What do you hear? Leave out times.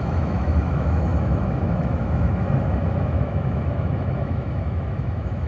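Electric tram running along street track, a steady deep rumble that slowly fades as it pulls away.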